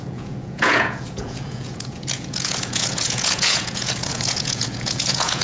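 Foil booster pack wrapper crinkling and being torn open, with one short sharp crackle about a second in and a dense run of crinkling from about two seconds in.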